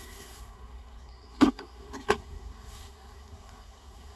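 Two sharp knocks about two-thirds of a second apart, the first much louder than the second, over a faint steady outdoor background.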